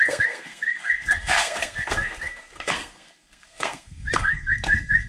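A person calling dogs with quick, short, repeated whistles, about four a second, in two runs with a pause between, over a few scattered knocks.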